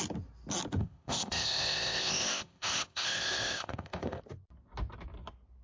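Cordless power screwdriver turning the screws of a plastic grab handle and ceiling trim. The motor runs in a few short trigger pulls, then in two longer runs, the first rising in pitch near its end, followed by a few light clicks and knocks.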